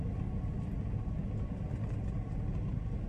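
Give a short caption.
Steady road noise heard inside a moving truck cab: a low, even rumble of engine and tires on the road, with no breaks.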